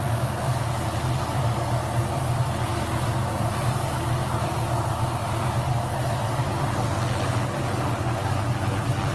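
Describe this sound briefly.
Tree-trimming helicopter running steadily.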